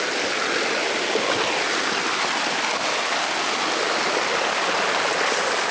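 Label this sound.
stream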